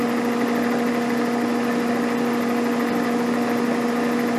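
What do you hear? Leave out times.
Milling machine running a carbide-insert face mill at about 720 rpm, taking a face cut across a metal block: a steady machine hum with a constant pitched whine that does not change.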